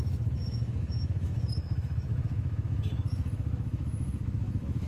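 A vehicle engine running close by, a steady low rumble that holds level without rising or falling.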